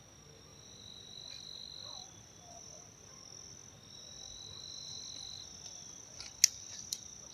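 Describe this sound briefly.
Crickets trilling steadily in a high chorus at two pitches, the lower one fading in and out.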